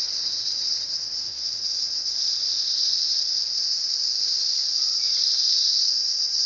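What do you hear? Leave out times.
Steady high-pitched hiss with an insect-like buzz, heard throughout.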